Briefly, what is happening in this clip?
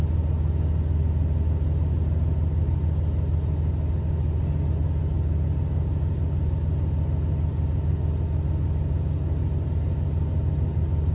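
Underfloor diesel engine of a Tosa Kuroshio Railway 9640-series railcar heard from inside the passenger cabin, over the rumble of the running gear.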